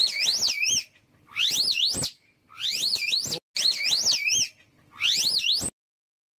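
Slow loris calling: five high, warbling whistles, each under a second and swooping up and down in pitch, repeated about once a second.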